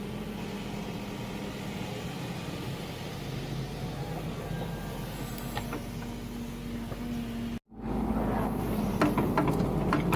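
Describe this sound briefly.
Hitachi mini excavator's diesel engine running steadily as it digs.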